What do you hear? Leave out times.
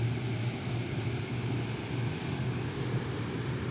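Speedboat engine running under way, with water rushing in the wake and wind buffeting the microphone; the rush grows steadily louder as the boat gains speed.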